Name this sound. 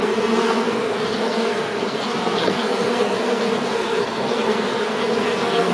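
honeybees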